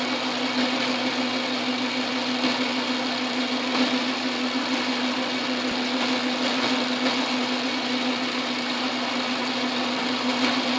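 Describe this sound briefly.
Metal lathe running steadily: an even motor hum with the whir of the belt drive and spindle turning a steel workpiece, while a bit in the tailstock drill chuck is fed into it.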